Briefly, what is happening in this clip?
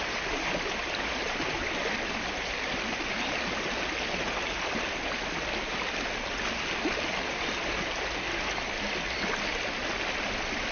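Rain falling on a lake's open water, a steady, even hiss of countless small drops hitting the surface.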